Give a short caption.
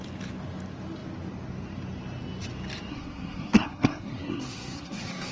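A steady low mechanical hum.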